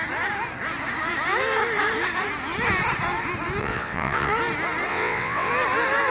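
Radio-controlled off-road buggies running on a dirt track, their engines' high whine rising and falling over and over as the throttle is worked through the turns and jumps.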